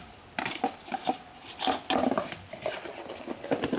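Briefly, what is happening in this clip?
Cardboard box parts handled on a table: scattered taps, knocks and light scrapes as the box insert and lid are picked up and turned over in the hands.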